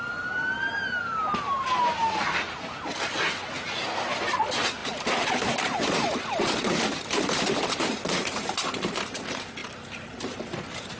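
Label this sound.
police siren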